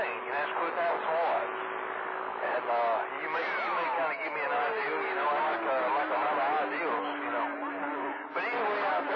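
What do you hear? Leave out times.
CB radio receiving skip on channel 28 (27.285 MHz): voices of distant stations come through the receiver's speaker, cut off at the top like radio audio.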